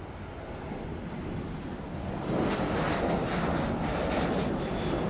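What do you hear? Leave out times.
Boeing 737-700's CFM56-7B turbofan engines at takeoff thrust as the jet rolls, lifts off and climbs out. A steady rumble grows slowly louder.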